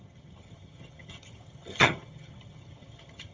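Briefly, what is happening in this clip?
Hand handling noise at a workshop machine.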